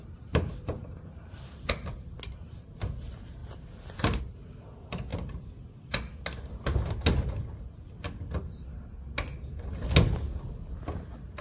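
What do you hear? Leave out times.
Scattered knocks, clunks and rattles from workers taking apart an old garage door, about a dozen sharp strikes at uneven intervals, the loudest late on.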